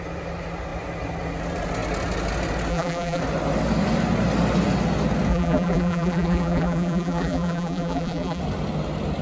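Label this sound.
diesel locomotive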